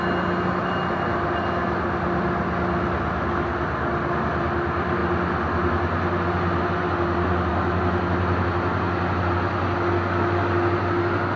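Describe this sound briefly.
Metrolink bilevel passenger coaches rolling slowly past on the rails, a steady rumble of wheels on track with a steady hum.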